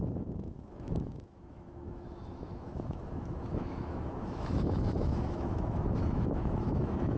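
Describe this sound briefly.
Wind buffeting the microphone in gusts.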